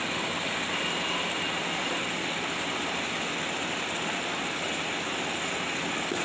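Steady rushing whir of large caged electric fans running, with one short sharp knock near the end.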